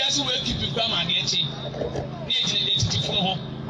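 A man preaching into a microphone over a public-address system, in two short spoken phrases the recogniser did not write down, with a steady low hum underneath.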